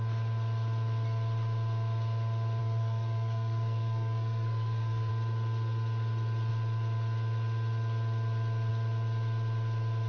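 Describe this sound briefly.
A steady machine hum with a strong low drone and several fixed higher tones, unchanging throughout, with a few faint clicks.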